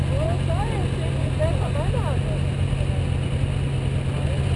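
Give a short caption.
Motorcycle engine running at a steady idle.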